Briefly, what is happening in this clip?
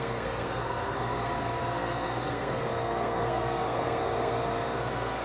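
Small 21-gallon air compressor running steadily: an even motor hum with a broad hiss of air over it.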